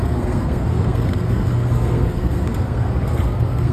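Steady low rumble of road traffic, with a few faint footsteps on a concrete sidewalk.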